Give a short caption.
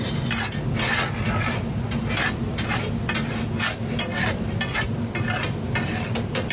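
Metal spatulas scraping and clinking on a large flat tava griddle as rice pulao is stirred and chopped, with many quick, irregular clicks over a steady low hum.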